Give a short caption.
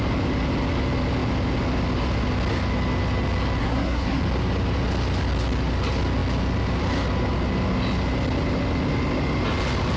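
Volvo B7TL double-decker bus's diesel engine and drivetrain running under way, heard from inside the passenger saloon as a steady drone.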